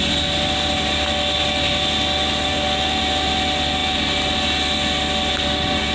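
Kubota B3200 compact tractor's three-cylinder diesel engine running under load, driving its snowblower as it throws slush: a steady drone with a constant whine.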